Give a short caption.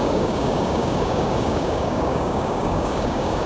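Steady rush of river water spilling over a low weir.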